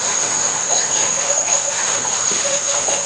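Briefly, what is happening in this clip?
Steady high-pitched trilling of insects, one unbroken tone that never lets up, over a softer background wash.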